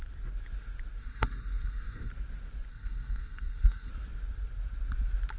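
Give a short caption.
Dog sled gliding over packed snow: a steady rumble and hiss of the runners, with a few sharp knocks and clicks from the sled as it jolts along.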